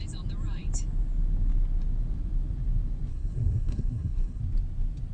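Cabin noise of a car being driven: a steady low rumble of engine and tyres on the road, heard from inside the vehicle.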